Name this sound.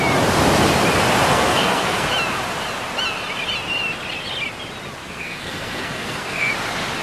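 ocean waves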